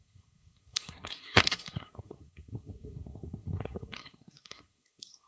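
A domestic cat licking and grooming its fur close to the microphone: a quick run of wet clicking licks that starts about half a second in, is loudest soon after, and dies away near the end.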